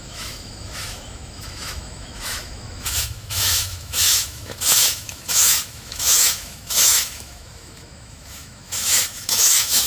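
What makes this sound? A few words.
hand tool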